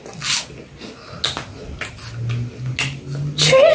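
A person biting into and chewing a cheese puff snack (Cheez-It Puffs), heard as a string of short, crisp crunching clicks. In the second half comes a low closed-mouth hum while chewing.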